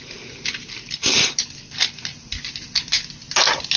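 Side cutters nipping and snapping small plastic tabs off a model truck's chassis: a handful of sharp little clicks and snaps, the loudest a little over a second in.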